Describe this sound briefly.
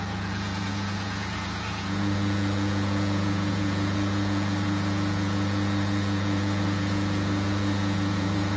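Belt grinder running with a steady motor hum while a shashka sabre blade's edge is ground on the belt.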